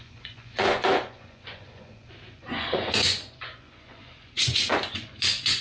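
Ratchet strap being cranked tight around a tractor tire: sharp ratchet clicks and short rasps in three groups, the last and longest with several quick strokes. The strap is squeezing the tire so its broken-loose bead pushes back out against the rim.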